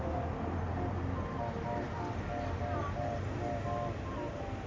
Piazza del Popolo, Rome, Carillion 1
Piazza del Popolo, Rome.
Carillion